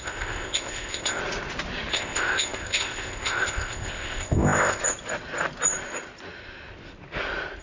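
Bicycle rattling over a rough dirt singletrack: a steady jolting clatter full of sharp clicks and knocks from the frame and chain, with a heavier bump and a few short high squeaks a little past halfway.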